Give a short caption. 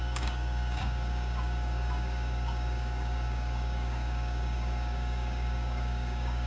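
Steady hum of a running IBM AT computer, with a few scattered keyboard key presses.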